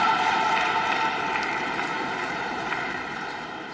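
A steady background hum made of several held tones, fading out gradually.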